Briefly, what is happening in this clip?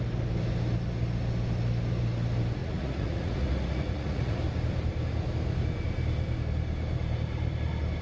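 Cessna 172's engine and propeller heard from inside the cockpit.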